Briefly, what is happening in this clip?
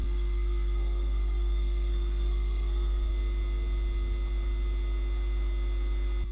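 Steady electrical hum with several thin, steady high tones above it and no other sound standing out.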